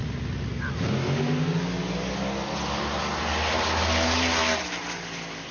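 Drag-race cars launching down the strip at full throttle: a sudden loud start, the engine note climbing for about four seconds, then cutting off and fading away.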